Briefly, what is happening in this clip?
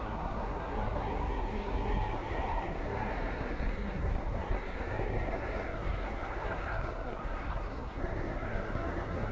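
BMW 2 Series Convertible driving past with a steady rush of road noise.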